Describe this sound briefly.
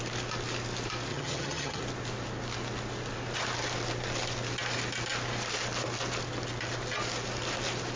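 Deco mesh and ribbon rustling and crinkling, with scattered light clicks and taps, as hands work cable ties through the mesh to fasten a sign onto the wreath. A steady low hum lies underneath.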